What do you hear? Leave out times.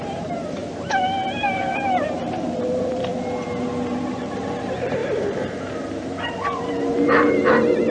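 Horses whinnying several times, each call a falling, wavering neigh.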